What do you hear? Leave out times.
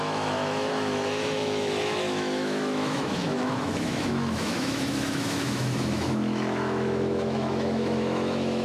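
Mud-racing pickup truck's engine running hard at high revs, its pitch repeatedly climbing and dropping as the throttle is worked.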